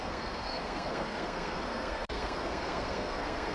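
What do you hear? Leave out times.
Steady rush of a shallow stream flowing over a riffle.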